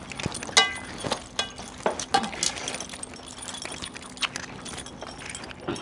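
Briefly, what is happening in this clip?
Hands tearing curried chicken apart on steel plates, with many scattered clicks and clinks of heavy metal bangles and rings knocking against the plates, and chewing. A faint steady hum runs underneath.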